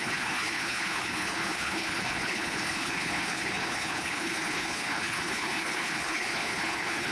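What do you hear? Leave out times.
A large sawmill band saw running steadily, its motor and blade making a continuous even machine noise.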